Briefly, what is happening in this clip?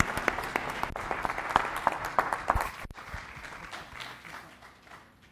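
Congregation applauding.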